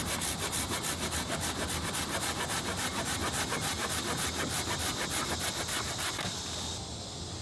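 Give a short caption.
A folding pruning saw cuts through a lichen-covered branch with quick, even push-pull strokes.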